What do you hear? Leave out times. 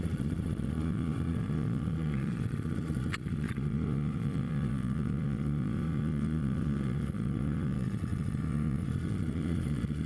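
Vintage Ski-Doo snowmobile's two-stroke engine running under the rider, its pitch rising and falling with the throttle.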